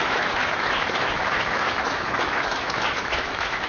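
Audience applauding at the close of a talk: dense, steady clapping.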